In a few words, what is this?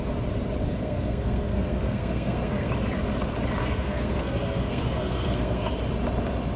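truck engine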